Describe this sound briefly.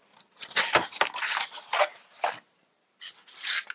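Sheets of painted paper being handled and moved, rustling and crinkling in short bursts.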